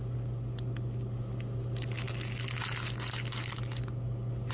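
Plastic zip-top bag of dried carnival squash seeds crinkling as it is handled, the seeds shifting and rattling against the plastic. The crackling comes in a cluster about two to three and a half seconds in, and again briefly near the end.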